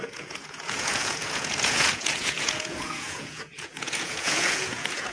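Thin clear plastic bag rustling and crinkling as hands pull it open and off.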